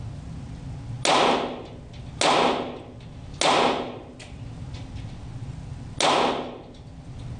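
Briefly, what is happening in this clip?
.22 Walther GSP target pistols firing five single shots at irregular intervals, heard from beside the target, each crack echoing briefly.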